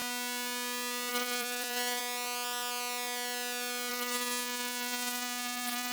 Sound effects > Objects / House appliances
Christmas Tree LED Electromagnetic Field Recording #004
Electromagnetic field recording of a Christmas Tree LED (Light Emitting Diode). The pickup coil is placed on top of the LED and it's capturing part of the sequence where LEDs are gradually changing intensity and color. Electromagnetic Field Capture: Electrovision Telephone Pickup Coil AR71814 Audio Recorder: Zoom H1essential